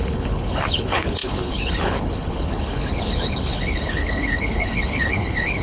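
Four-strand braided fishing line buzzing as it is wound in on a baitcasting reel and Okuma One rod, with a faint, steady, slightly wavering whine from about one and a half seconds in. Before it there is a short falling whine and a single click about a second in, from the reel during the cast. This braid on this rod and reel buzzes a lot, though which of the two causes it is not known.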